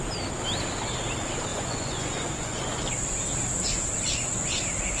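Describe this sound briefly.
Steady high-pitched drone of jungle insects.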